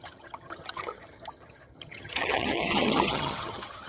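Kayak paddling: light drips and splashes, then about two seconds in a paddle blade pulls through the water in one longer rushing stroke.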